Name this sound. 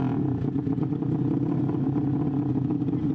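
motorcycle engine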